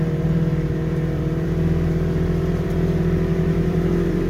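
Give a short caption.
Side-by-side UTV engine running steadily under way, heard from inside the open cab; its pitch wavers slightly as the throttle eases on and off.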